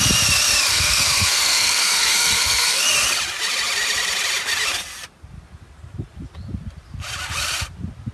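Ridgid cordless drill boring a hole into a wooden form post: a long run of about five seconds with the motor whine dipping slightly in pitch as the bit works into the wood, then a pause and a short second burst near the end.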